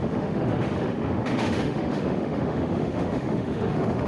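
Passenger train running at speed, heard from inside the coach: a steady loud rumble of wheels on rail with rattling clatter as the wheels cross points and rail joints, sharpest about one and a half seconds in and again near the end.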